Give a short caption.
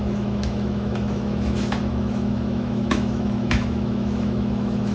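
Small kitchen knife clicking now and then as strawberries are topped and cut over a plastic clamshell, with sharp taps at uneven intervals. A steady low electrical hum runs underneath.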